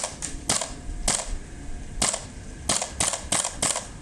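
WE-Tech G39C gas blowback airsoft rifle on propane firing single semi-auto shots, about nine sharp cracks at an uneven pace of one every third of a second to one a second, each with the bolt's blowback clack. In near-freezing cold it keeps cycling steadily, showing no sign of cooling down and freezing.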